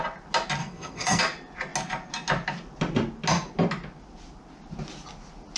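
A metal spanner clicking and scraping on the riving knife's mounting nut and fittings in a table saw's blade slot as the nut is given a final tighten. It makes a string of irregular sharp clicks, goes quieter for a couple of seconds, then gives one more click near the end.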